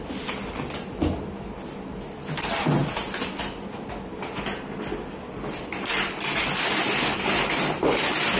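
A brown paper bag rustling and crinkling as a cardboard board-game box is handled and pushed into it, in crackly bursts: a short one about a third of the way in, then a longer, louder stretch near the end.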